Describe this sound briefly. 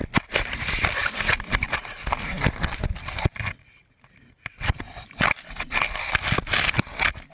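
Pigs nosing, mouthing and shoving a small camera lying on the ground: a dense run of scraping, knocking and rubbing right on the camera.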